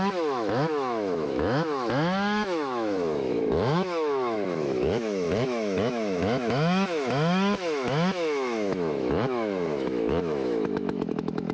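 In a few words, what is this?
chainsaw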